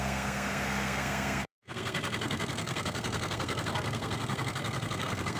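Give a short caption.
Outrigger fishing boat's engine running steadily under way, with water rushing along the hull.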